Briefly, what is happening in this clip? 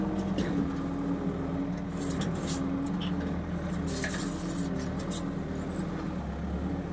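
Skid steer loader engine running steadily, its pitch shifting as the machine drives and works, with rattles and clicks from the fork attachment.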